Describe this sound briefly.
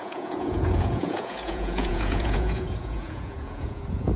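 Rear-loader garbage truck's engine and hydraulic compactor working.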